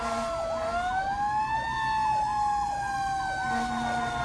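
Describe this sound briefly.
Fire engine siren heard from inside the truck.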